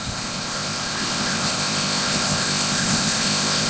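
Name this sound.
white noise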